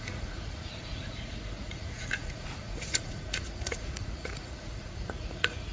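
Scattered light clicks and taps of hands handling an aluminium drink can, wooden stakes, a thin stick and string, over a faint steady background hiss.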